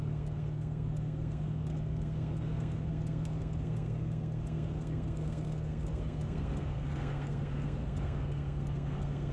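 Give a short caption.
Inside the cab of a Toyota Tundra driving down a highway: the engine hums low and steady under the rush of road and wind noise.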